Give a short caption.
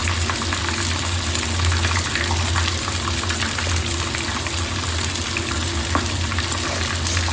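Egg frying in oil in a nonstick frying pan: a steady sizzle, with a steady low hum underneath.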